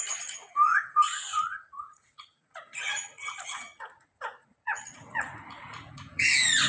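Rose-ringed parakeet giving short chirps and squawks, then a loud screech with sweeping pitch near the end. A low steady hum runs underneath during the last few seconds.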